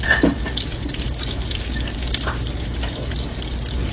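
Peeled sweet potato stems frying in a wok: a soft, steady sizzle over a low hum, with a few light clicks, the sharpest about a third of a second in.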